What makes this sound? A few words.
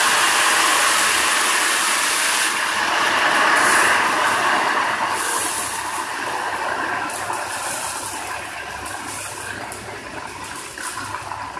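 sizzling oil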